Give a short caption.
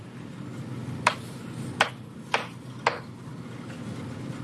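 Writing on a lecture board: about nine short, sharp taps at irregular spacing over a steady low room hum.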